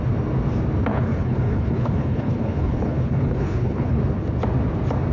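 Kitchen knife slicing tomatoes on a plastic cutting board: a few sharp, irregular knocks of the blade against the board, roughly one a second, over a steady low background hum.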